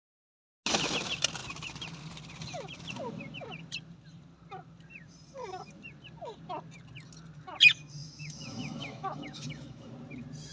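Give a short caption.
A flock of budgerigars calling: many short, quick chirps that drop in pitch, overlapping throughout, over a steady low hum.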